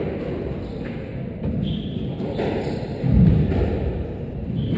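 Squash rally: the rubber ball struck by racquets and smacking off the court walls, a sharp hit about every second, with a heavier low thud about three and a half seconds in.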